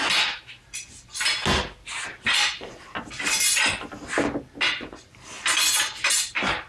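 A heavy all-iron guan dao being swung and spun, with a string of swishes through the air, one every half second to a second, and metallic clinking and rattling from the iron weapon. There is a low thump about a second in.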